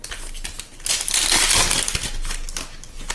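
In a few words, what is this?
foil wrapper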